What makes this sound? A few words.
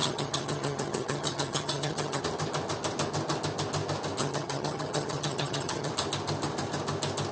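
washing machine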